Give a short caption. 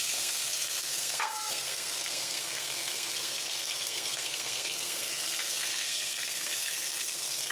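Bone-in wild boar ribs sizzling steadily as they fry in a hot pan, with a few short sharp clicks of utensils along the way.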